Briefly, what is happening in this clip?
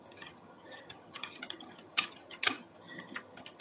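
Small precision screwdriver driving the tiny retaining screw into an NVMe SSD on a laptop motherboard: faint, irregular ticks and clicks of the metal tip in the screw head, a few louder among many quieter ones.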